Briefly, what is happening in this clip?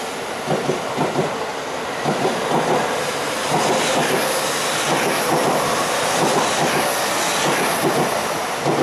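Toei 10-300 series electric train pulling out of the station.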